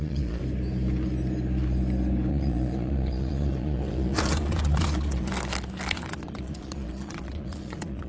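Chip packet crinkling and rustling as a hand reaches in for more corn chips, starting about halfway through, over a steady low hum.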